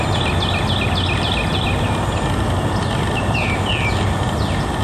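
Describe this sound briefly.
Bayou wildlife ambience: an animal calling in quick runs of short falling chirps over steady background noise and a low hum.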